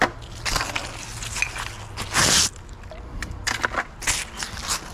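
Footsteps crunching and rustling through dry fallen leaves, irregular, with one louder rustling crunch about two and a half seconds in.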